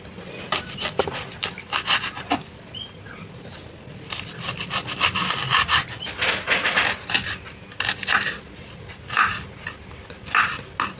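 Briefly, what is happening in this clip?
Kitchen knife cutting tomato, red chillies, shallots and garlic on a wooden cutting board.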